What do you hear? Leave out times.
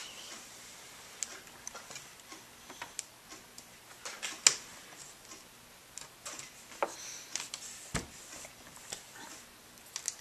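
Small sharp clicks and ticks of a small Phillips screwdriver turning out the screws that hold a Dell Inspiron N4010's LCD panel, with light handling of the plastic lid.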